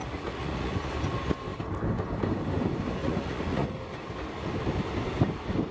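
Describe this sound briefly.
ICF passenger coaches of an Indian express train rolling past close by, the wheels clattering over the rail joints in a steady run of clicks and knocks over the running noise of the train.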